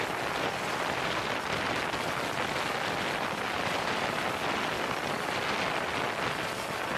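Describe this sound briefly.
DJI Phantom 3 4K quadcopter's propellers running, heard from a camera slung directly beneath them: a steady, dense rush of rotor noise and downwash buffeting the microphone.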